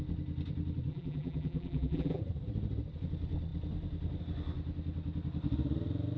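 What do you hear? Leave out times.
Motorcycle engine running under way, revving up and changing gear several times.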